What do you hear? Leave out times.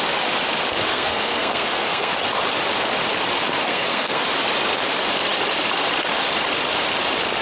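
Steady soft hiss of a light breeze moving through woodland trees, with a few faint ticks.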